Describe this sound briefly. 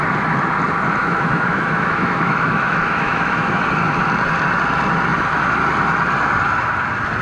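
Model train running along its track, heard from the car carrying the camera: a steady high motor whine over a low rumble of wheels on rail.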